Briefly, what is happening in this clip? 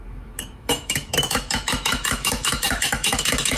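Metal teaspoon clinking in a ceramic mug: a few separate clinks against the powdered-milk tin.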